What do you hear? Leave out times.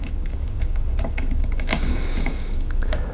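Small irregular clicks and taps of wire spade connectors being handled and pushed back onto a power-tool switch's terminals.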